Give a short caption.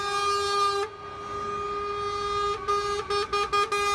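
Lorry air horns sounding in long, held blasts as the trucks drive past, one horn following another, over the low rumble of passing truck engines.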